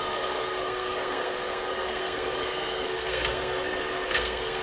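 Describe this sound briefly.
Aluminium metal-spinning machine running as a pot blank turns on its mandrel under the forming rollers: a steady mechanical hum with a few held pitches.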